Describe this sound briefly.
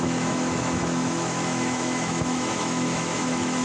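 Passenger speedboat running at cruising speed: a steady engine drone under the rush of water from the wake foaming along the hull.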